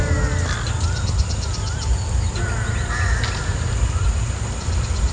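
Crows cawing a couple of times, mixed with other birds' short whistled calls, over a steady low rumble.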